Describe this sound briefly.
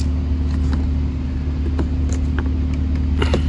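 Light clicks and taps of a plastic fog light bezel being worked loose from a truck's front bumper by hand, over a steady low hum.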